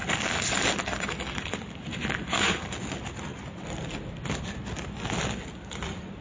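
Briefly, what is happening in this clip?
Thin plastic sticker wrapper crinkling as it is pulled open by hand.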